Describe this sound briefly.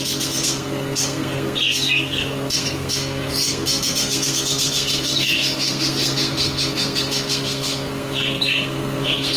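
Albino lovebirds chirping and chattering in shrill, high calls.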